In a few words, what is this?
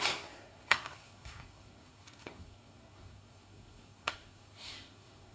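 toy handling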